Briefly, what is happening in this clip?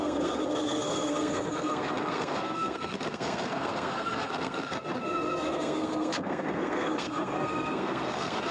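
Electric ATV with a 72 V battery and a QS5000 motor, running under way with a wavering electric-motor whine over a steady rush of wind and tyre noise.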